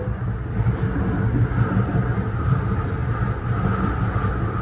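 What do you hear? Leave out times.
Passenger train running with a steady low rumble.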